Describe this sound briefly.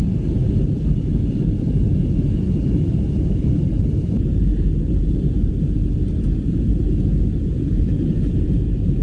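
Steady low rumble of jet engines and airflow inside the cabin of an Airbus A320-family airliner in flight, with a faint steady hum above it.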